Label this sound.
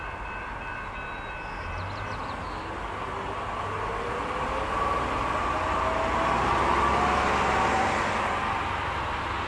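freight train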